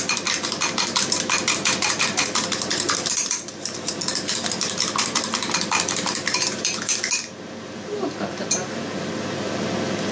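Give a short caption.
A fork beating an egg with salt in a ceramic bowl.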